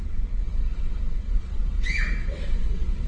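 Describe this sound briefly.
Car engine idling while parked, a steady low rumble heard from inside the cabin.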